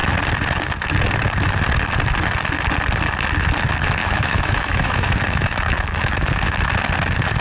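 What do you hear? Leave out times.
Motorcycle being ridden at a steady pace, its engine running evenly under a constant rumble of wind on the microphone.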